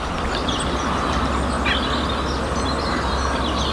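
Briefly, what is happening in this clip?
Outdoor lakeside ambience: a steady low rumble, with small birds chirping on and off.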